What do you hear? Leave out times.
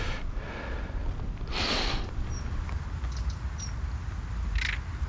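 Outdoor field ambience.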